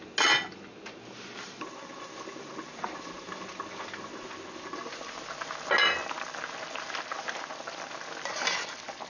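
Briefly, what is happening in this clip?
Soup being stirred in a large aluminium pot, first with a wooden spoon and later with a metal ladle, the utensil knocking sharply against the pot now and then. A steady low hiss runs underneath.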